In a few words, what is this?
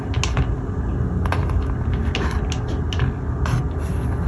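handling noise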